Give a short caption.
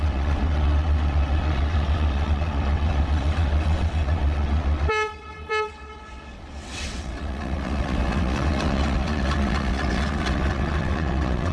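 WDM-3A ALCO diesel locomotive working under power as the double-headed train pulls slowly past, a steady low drone.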